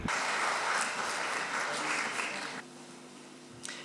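Audience applauding for about two and a half seconds, then stopping fairly abruptly.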